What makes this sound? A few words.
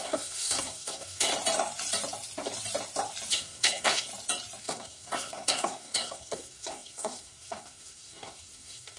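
frying onions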